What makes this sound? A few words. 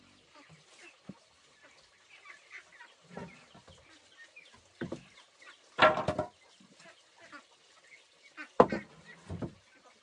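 hand plane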